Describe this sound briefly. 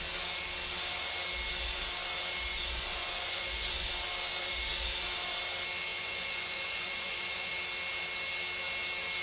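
CNC milling machine cutting metal with a carbide end mill.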